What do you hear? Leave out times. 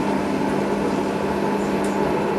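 Hoover Nextra front-load washing machine turning its drum of wet towels, the motor humming steadily.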